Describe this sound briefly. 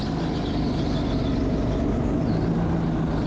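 Rental kart engine heard onboard, running hard through laps, its pitch rising and falling repeatedly with throttle through the corners.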